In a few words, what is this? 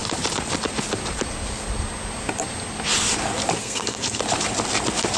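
dog digging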